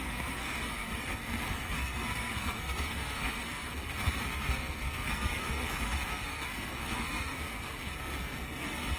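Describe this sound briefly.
Motorcycle riding with wind rushing over the microphone and the engine running underneath.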